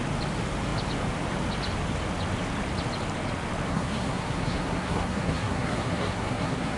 Liuchuan, Taichung City - In the middle of the river
Stream sound, Traffic Sound
Zoom H2n MS+XY
Taichung City, Taiwan, 6 September 2016